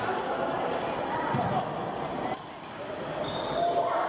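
Echoing hubbub of a large indoor sports hall during badminton play: many voices at once, with a few sharp knocks about one and a half and two and a half seconds in.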